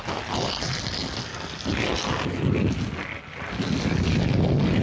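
Jet of water from a garden hose spraying onto a rain poncho, a rough rushing splatter that swells and fades as the spray moves over the coat, loudest about four seconds in.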